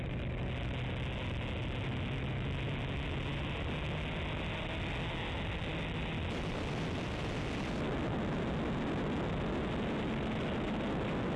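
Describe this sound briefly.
Heavy wind buffeting on a motorcycle-mounted camera's microphone at riding speed, with the Honda CBR 600's inline-four engine running underneath.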